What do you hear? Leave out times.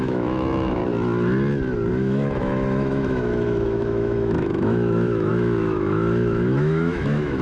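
Yamaha Tri-Z 250 three-wheeler's two-stroke single-cylinder engine being ridden hard, revving up and down, its pitch climbing and dropping again and again through the gears.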